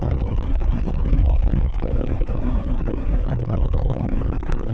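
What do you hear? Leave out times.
Mercedes-Benz car driving at steady speed, heard from inside the cabin: loud, even engine and road rumble, with a faint whine that rises slowly in pitch.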